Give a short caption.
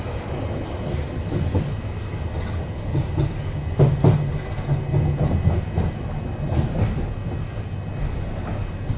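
Class 376 Electrostar electric multiple unit running along, heard from inside the passenger saloon: a steady low rumble of wheels on rail.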